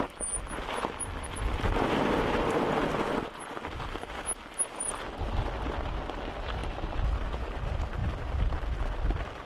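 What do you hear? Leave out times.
Loose gravel crunching under the fat tires of an electric off-road wheelchair as it rolls downhill on rear brakes only, its rear tires sliding a little in the gravel. A low rumble runs underneath, and the crunching comes in stretches.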